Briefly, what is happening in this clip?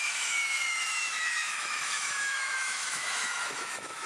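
English Electric Canberra's Rolls-Royce Avon turbojets spooling down after shutdown, their whine falling steadily in pitch.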